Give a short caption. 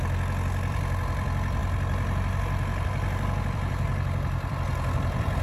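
Fortschritt ZT 323 tractor's diesel engine running steadily under load while pulling a Kverneland reversible plough.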